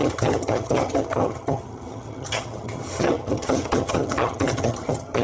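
Metal fork beating a thick batter in a plastic bowl: rapid clicking strokes of the fork against the bowl, about four a second, with a brief lull about one and a half seconds in.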